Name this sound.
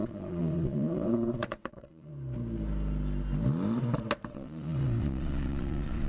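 car engine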